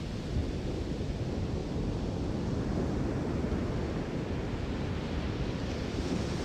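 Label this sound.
ocean waves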